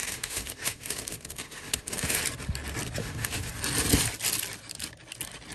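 Tissue paper crinkling and rustling with small irregular plastic clicks as a plastic action figure is handled and its helmet is pushed onto the head.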